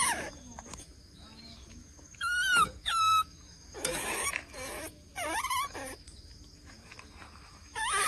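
Baby macaque giving about six short high-pitched squeaks and whimpers, some gliding downward in pitch, the two loudest close together about two seconds in.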